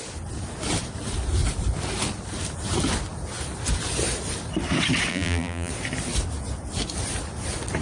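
A stick scraping and raking through dry pine needles and forest-floor duff, making faint, irregular scratches and rustles. The loudest scrapes come about five seconds in.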